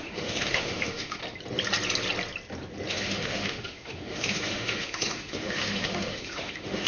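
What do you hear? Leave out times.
2001 Simpson Esprit 550 top-load washer agitating a load in water.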